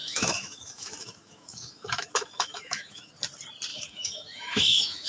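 A flock of house crows at a feeding tub: wings flapping about half a second in, a run of short sharp clicks from beaks pecking in the middle, then harsh cawing near the end.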